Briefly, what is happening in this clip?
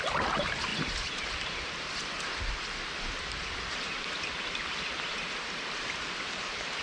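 Steady rippling of shallow river current over a rocky bottom.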